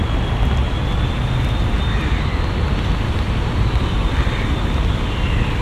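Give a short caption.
Steady city street ambience on a wet day: a low traffic rumble under an even hiss.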